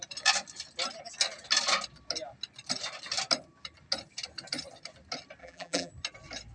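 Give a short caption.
Irregular metallic clicks and clanks of hand tools and metal parts being worked at a lowboy trailer's wheels.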